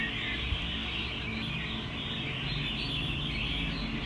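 Caged red-whiskered bulbuls chirping and calling in a continuous, dense chatter, over a faint low hum.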